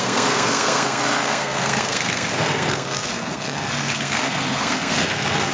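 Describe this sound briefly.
Lifted mud-bog trucks' engines revving hard through a mud pit.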